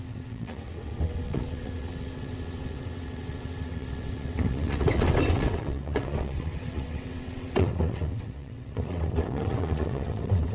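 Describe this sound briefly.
Hydraulic cart tipper on a McNeilus rear-loader garbage truck lifting and emptying a plastic recycling cart.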